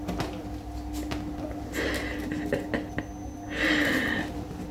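A chihuahua puppy's faint snuffling breaths: two short breathy snorts, about two seconds in and again near four seconds, with a few light clicks as it moves about on a fleece dog bed.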